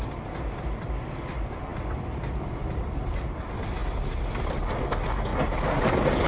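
Car's driving noise heard from inside the cabin: a steady low rumble of tyres and engine on a snowy road. It grows louder and rougher, with a few knocks, from about four seconds in as the car runs off the road onto snowy ground.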